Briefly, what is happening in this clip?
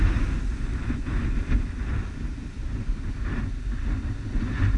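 Wind buffeting a GoPro's microphone.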